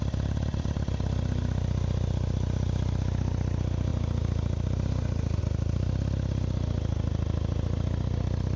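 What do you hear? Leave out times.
1920 Douglas motorcycle's flat-twin engine running steadily, with closely spaced firing pulses.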